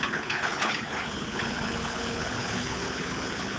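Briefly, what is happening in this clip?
Tracked hydraulic excavator's diesel engine running steadily as the bucket works.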